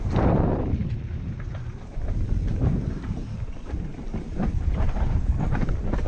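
Mountain bike descending a rough singletrack: tyres on dirt and stones with a steady rumble, and the bike rattling and knocking over bumps, with a heavier jolt about half a second in.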